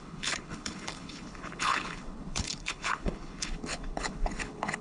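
Knife blade scraping and shaving bark off a wet, freshly cut branch in a dozen or so short, irregular strokes, faint.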